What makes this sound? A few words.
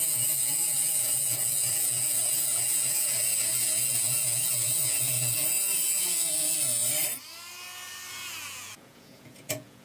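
file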